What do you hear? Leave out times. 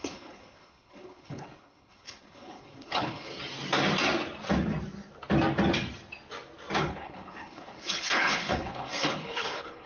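Irregular knocks, clicks and short squeaks from a miter saw and its wheeled steel stand being handled and adjusted, with the saw's motor not running.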